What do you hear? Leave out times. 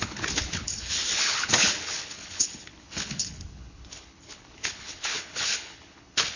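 A collapsible fabric lampshade being handled and folded flat: the cloth rustles, with irregular light clicks and knocks from its metal frame and ribs.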